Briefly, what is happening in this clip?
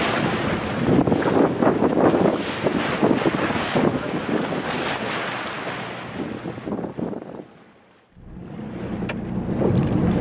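Wind noise on the microphone on a boat at sea, over the wash of waves.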